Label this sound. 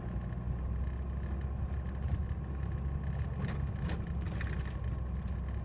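diesel engine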